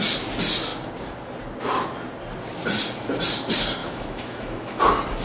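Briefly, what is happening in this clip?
Sharp, forceful exhales with each punch while shadowboxing, coming in irregular quick clusters of one to three, about ten in all.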